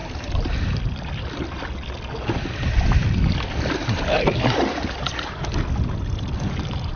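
Wind rumbling on the microphone aboard a small fishing boat, with sea water moving against the hull and faint voices around the middle.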